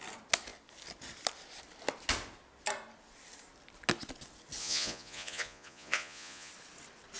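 A cardboard shipping box being cut open with a small knife: the blade snapping through packing tape and cardboard in a string of sharp clicks, with rustling cardboard as the end flaps are pulled open.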